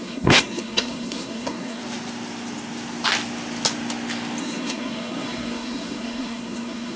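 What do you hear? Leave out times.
A steady low hum.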